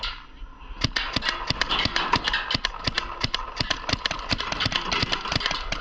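Paintball markers firing rapidly, a fast string of sharp pops about seven a second, with a short pause about half a second in.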